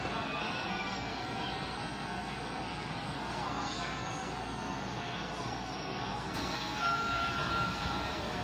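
Steady running noise of a Tokyo Metro Ginza Line 1000 series subway train, heard from inside the car in the tunnel, with a short high tone about six and a half seconds in.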